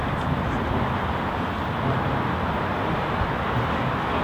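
Steady noise of nearby road traffic mixed with wind rumbling on the microphone.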